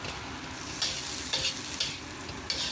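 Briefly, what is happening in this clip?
Okra and carrot stir-frying in a wok: a steady sizzle with repeated scrapes and clinks of a metal spatula against the wok.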